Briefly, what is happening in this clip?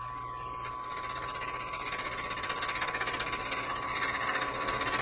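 Mill-drill spindle running with a face mill taking a facing cut across a metal plate.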